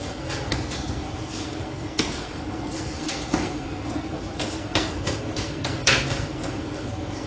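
Irregular knocks and clatters from a baker handling sangak dough at the oven paddle, a few sharper ones about two, three and a half, four and a half and five and a half seconds in, over a steady low hum.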